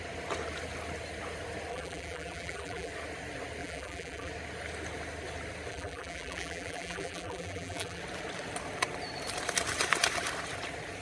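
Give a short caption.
Shallow river water running steadily.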